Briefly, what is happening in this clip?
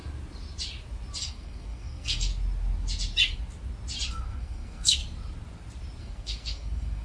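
Eurasian tree sparrows chirping at a seed feeder: short, scattered chirps, one after another, faint throughout.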